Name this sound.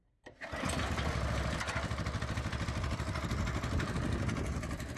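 tiller engine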